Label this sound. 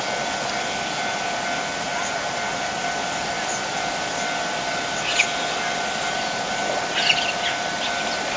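bird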